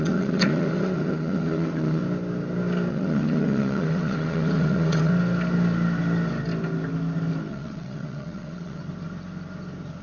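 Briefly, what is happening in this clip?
Boat motor running steadily under way.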